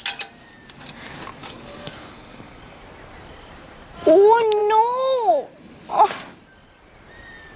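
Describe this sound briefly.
Crickets chirping in a steady, pulsing high trill, with a few light clicks as a bicycle is handled.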